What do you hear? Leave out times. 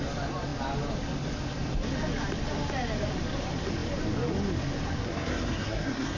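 Steady low motor hum with indistinct voices in the background, and a few sharp clicks.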